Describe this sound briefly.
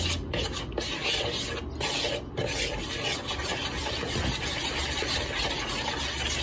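Metal spoon stirring and scraping a runny flour, salt and water mixture around a plastic bowl.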